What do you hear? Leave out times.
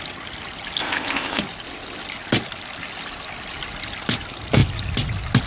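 Large knife chopping into a young mesquite branch resting on a wooden log.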